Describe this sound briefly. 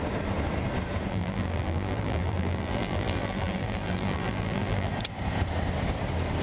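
Freight train of autorack cars rolling past close by: a steady, loud rumble and clatter of steel wheels on rail.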